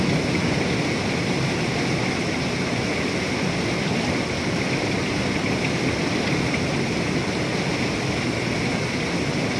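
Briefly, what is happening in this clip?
Heavy thunderstorm rain pouring steadily.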